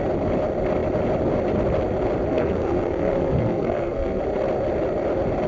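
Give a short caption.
Loud, constant wind rush on a riding cyclist's camera microphone, with a few sharp knocks.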